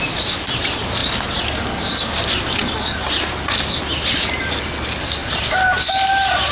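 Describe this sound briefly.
Small birds chirping and twittering throughout.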